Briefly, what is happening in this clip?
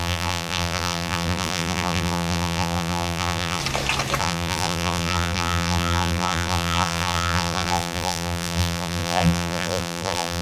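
A Doberman gnawing at a frozen raw chicken thigh, with scattered crunches and clicks of teeth on frozen meat and bone; the frozen chicken makes her gnaw slowly instead of gulping. A steady low hum runs underneath.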